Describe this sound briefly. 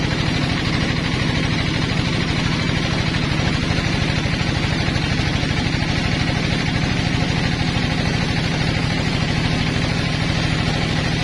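HAITA band sawmill running steadily and sawing lengthwise through a pine log: a constant machine hum under a hissing cut.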